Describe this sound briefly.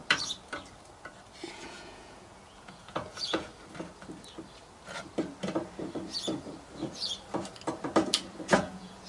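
Light metal clicks and knocks of motorcycle steering-head parts (seal, washers and top nut) being handled and fitted by hand onto the steering stem, coming in small clusters. Birds chirp in the background.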